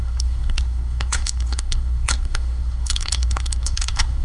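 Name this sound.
electric screwdriver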